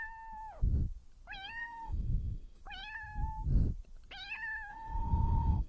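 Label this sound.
cat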